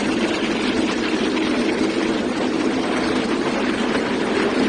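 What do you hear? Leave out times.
Belt braiding machine running, its bobbin carriers and geared take-up rollers making a steady, dense mechanical clatter.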